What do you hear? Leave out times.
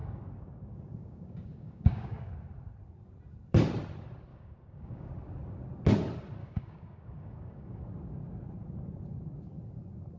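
Aerial fireworks shells bursting.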